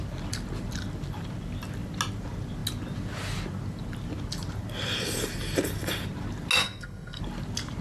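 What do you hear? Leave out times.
Close-up eating sounds: chewing a mouthful of misua noodle and vegetable soup with rice, a few short hissing intakes, and light clicks of a fork and spoon on a plate.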